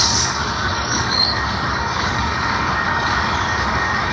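Freight train of covered hopper cars rolling past close by, with a steady, continuous rumble of steel wheels on the rails.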